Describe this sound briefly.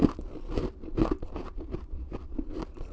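Shaved, blended ice crunching as it is bitten and chewed: a continuous run of many quick, crisp crunches.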